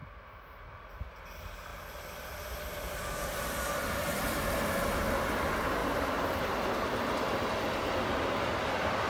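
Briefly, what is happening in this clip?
Freight train passing: two electric locomotives hauling a long train of double-deck car-transporter wagons.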